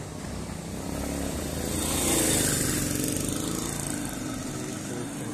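A motor vehicle passing close by, its engine and road noise swelling to a peak about two seconds in, then fading away.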